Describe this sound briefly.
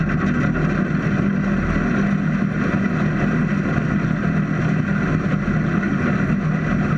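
Combine harvester running close up, heard at its header.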